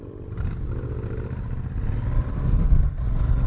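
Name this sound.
motorcycle engine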